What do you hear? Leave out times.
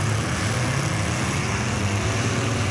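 Engines of many compact demolition derby cars running and revving at once, a steady loud din whose pitch rises and falls as the drivers push each other around the arena.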